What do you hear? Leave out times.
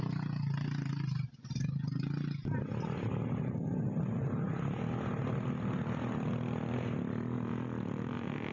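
Motorcycle engine running loudly.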